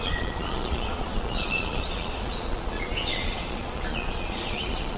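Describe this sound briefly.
Many short bird chirps and calls, scattered throughout, over a steady low outdoor background noise.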